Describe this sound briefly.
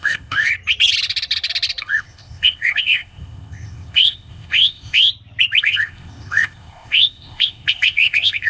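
Red-whiskered bulbul singing: short, quick whistled phrases repeated with brief pauses.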